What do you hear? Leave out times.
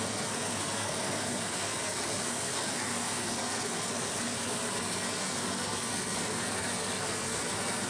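Yanmar 82 rice combine harvester running under load while cutting rice: its diesel engine and threshing and cutting machinery make a steady, loud drone.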